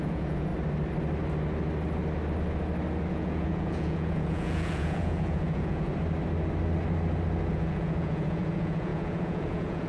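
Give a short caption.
Volvo single-deck bus on the move, heard from inside the saloon: a steady low diesel engine drone mixed with road and body noise.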